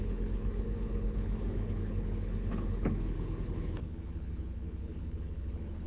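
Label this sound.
car engine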